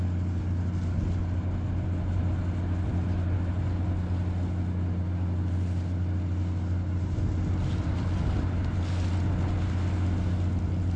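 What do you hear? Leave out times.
An engine running steadily at a constant speed, with occasional light clicks over it.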